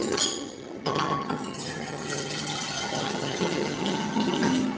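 Water from a tap running into a container. It starts abruptly about a second in and flows steadily.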